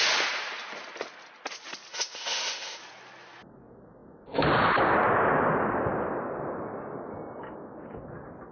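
A 6.5 PRC rifle shot about a third of half a second in, followed by a few sharp knocks. About four and a half seconds in, the shot comes again slowed down: a sudden deep boom that fades slowly over several seconds.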